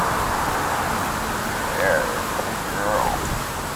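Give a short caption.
Wind rumbling on the microphone over a steady outdoor hiss.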